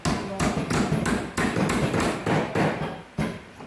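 Hand hammer striking repeatedly at a brass hinge on the edge of a wooden frame, fitting the hinge by hand: about a dozen sharp knocks, roughly three a second, stopping shortly before the end.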